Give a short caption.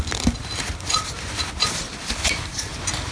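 Light clicks and taps of the thin metal stake sections and clear plastic figures of a solar garden stake light being handled and fitted together.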